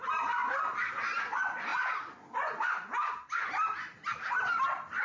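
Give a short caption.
Puppies yipping and barking over one another in play, high-pitched and almost without pause.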